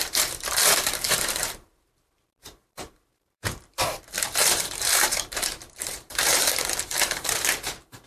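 Foil trading-card pack wrappers being torn open and crinkled by hand, in two stretches of tearing and rustling with a few short clicks between them.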